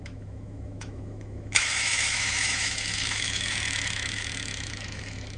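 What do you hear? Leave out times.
Scattered clicks and light taps from diecast metal model cars being handled.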